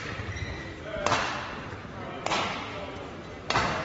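Badminton rally: three sharp racket strikes on the shuttlecock, about a second and a quarter apart.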